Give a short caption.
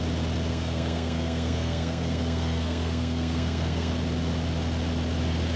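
Jump plane's engine and propeller heard from inside the cabin during the climb to altitude: a steady, loud, unchanging drone with several low hum tones.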